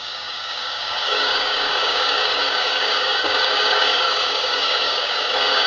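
Recorded car engine idling in neutral with gearbox noise, played back through a small vintage record player's speaker; the noise grows louder about a second in and shifts a little near the end as the clutch is pushed in and out. How the noise changes with the clutch is the test between worn gearbox bearings and a worn clutch thrust bearing.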